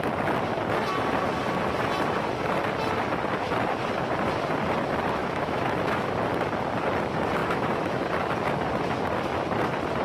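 Steady rush of wind and running noise from a passenger train moving at speed, heard from an open window of a coach, with wind buffeting the microphone.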